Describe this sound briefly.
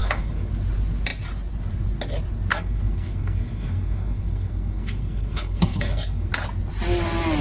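Wooden spoon stirring a sauté of tomato, bell pepper and green peas in a non-stick wok, with scattered sharp clicks and scrapes of the spoon against the pan over a steady low hum.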